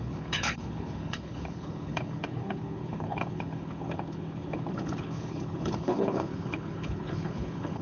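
A pot of water boiling with a steady low rumble as cubes of raw taro are tipped in from a container. Scattered clicks and knocks come from the container against the steel pot and the cubes dropping in, with a bigger splash about five and a half seconds in.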